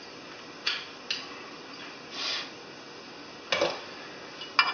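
A few scattered light clicks and clinks of small metal parts being handled on a workbench, with a soft rustle about halfway through.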